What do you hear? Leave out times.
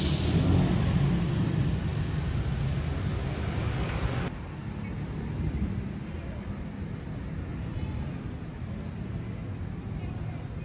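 Road traffic on a busy city avenue: cars and vans passing, with a continuous low rumble.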